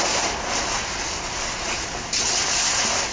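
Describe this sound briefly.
Rustling and crinkling of plastic wrapping and fabric gear being handled.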